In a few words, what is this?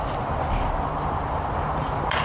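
impact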